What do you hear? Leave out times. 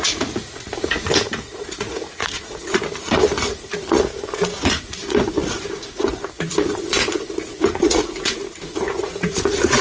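Wooden spoon stirring sugar-coated popcorn in a stainless steel saucepan: popcorn rustling, with frequent knocks and scrapes of the spoon against the pan.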